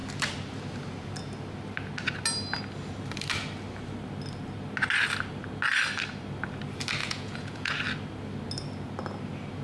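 Chef's knife on a plastic cutting board as garlic cloves are crushed under the flat of the blade and sliced: irregular sharp knocks on the board, with a few short crunches about halfway through. A steady low hum runs underneath.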